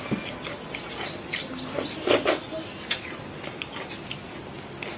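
A bird calling in a quick run of about eight high, falling chirps, then stopping. A few sharp clicks follow a couple of seconds later.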